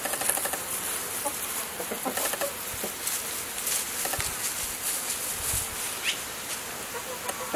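Chickens clucking faintly in short, rapid runs, near the start and again about two seconds in, the low murmuring clucks of hens foraging.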